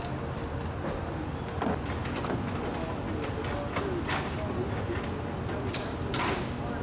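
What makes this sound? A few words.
car repair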